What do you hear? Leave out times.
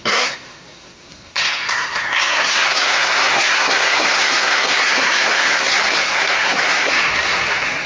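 Concert audience applauding.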